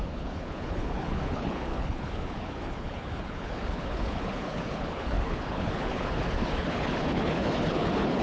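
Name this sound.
ocean waves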